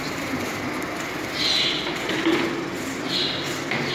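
White plastic containers being handled as their lids are taken off, with two short high squeaks of plastic rubbing on plastic and a sharp click near the end.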